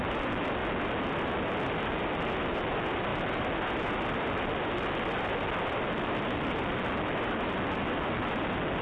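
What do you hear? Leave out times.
Loud, steady wind rush over the microphone of a camera mounted on a vehicle driving along a road at speed.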